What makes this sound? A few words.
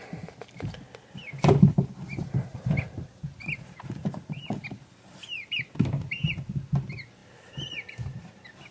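chick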